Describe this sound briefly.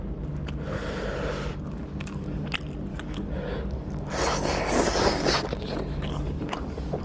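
A man chewing and biting fried chicken pieces and rice.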